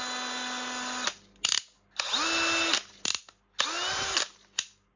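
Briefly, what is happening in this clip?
DeWalt DCD996 20V brushless cordless hammer drill run with no load in a series of trigger pulls. Each time the motor whines up to speed and holds a steady tone, and the pitch differs from run to run.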